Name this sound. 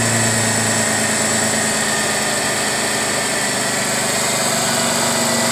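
car engine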